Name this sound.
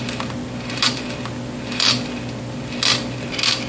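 marbles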